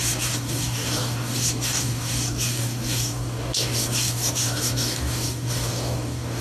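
Hands rubbing cream into bare arms: faint, repeated swishing strokes of skin on skin, with one sharper click about four seconds in. A steady low hum runs underneath.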